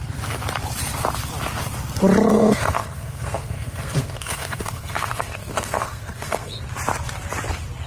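A goat bleats once, a short steady call about two seconds in, the loudest sound here. Around it, footsteps and rustling through grass.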